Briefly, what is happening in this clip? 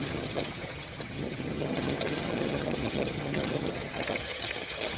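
Mountain bike rolling down a dry forest singletrack: knobby tyres crunching over dirt and dead leaves, with rattles and clicks from the bike over bumps.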